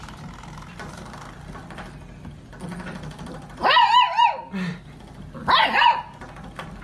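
Golden retriever puppy giving two high yipping barks, about three and a half and five and a half seconds in.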